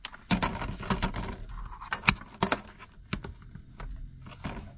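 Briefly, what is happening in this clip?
Irregular handling noises in a cramped car interior: metallic clinks and rattles of cooking gear, mixed with crinkling and tearing of plastic food packaging, in uneven bursts with short pauses.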